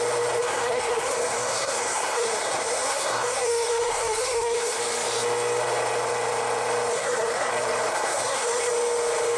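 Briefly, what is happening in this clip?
Vertical belt sander running while a small steel part is held against the belt and ground, throwing sparks: a steady grinding sound over the motor's hum.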